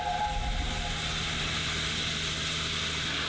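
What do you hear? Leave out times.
Steam whistle of A1 Pacific 60163 Tornado.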